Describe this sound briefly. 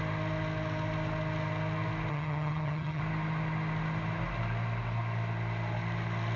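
Mini jet boat's engine running steadily while the boat is under way, its pitch stepping slightly up and down a few times as the throttle shifts.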